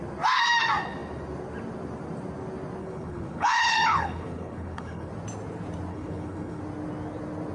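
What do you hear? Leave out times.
Red fox calling.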